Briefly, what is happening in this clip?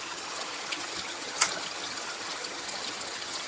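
Steady trickle and rush of a small stream running through a rock gorge.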